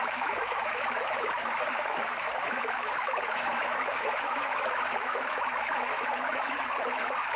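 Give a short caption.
Water rushing and splashing off a turning wooden mill water wheel, a steady even noise.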